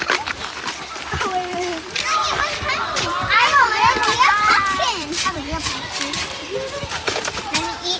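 Children's voices chattering and calling out, high and swooping in pitch, busiest around the middle, with a few knocks of footsteps on a wooden boardwalk.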